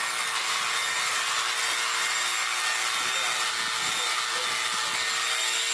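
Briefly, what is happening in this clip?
Corded electric livestock clippers running steadily, cutting a strip of hair from a cow's coat. The motor gives an even buzz with a steady hum that holds at one level throughout.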